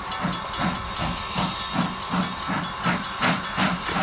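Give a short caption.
Steam locomotive (Norfolk & Western 4-8-0 No. 475) chuffing steadily as it works a passenger train.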